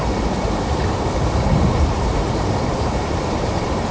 New Forest, Minstead, UK - 036 Wind
Lyndhurst, UK, February 2017